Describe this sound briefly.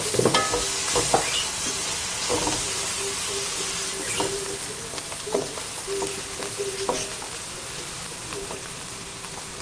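Tomato and spice masala sizzling in hot oil in a steel wok while a wooden spatula stirs and scrapes it around the pan.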